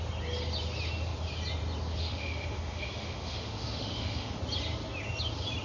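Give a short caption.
Birds chirping in quick, high, short notes throughout, over a steady low hum.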